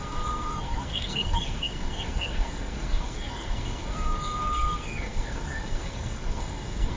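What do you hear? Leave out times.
Wild birds of the South African bush calling.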